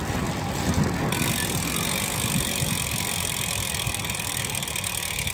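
Road bicycle being ridden on a sealed road: steady tyre and wind noise with low rumble, the hiss growing brighter about a second in.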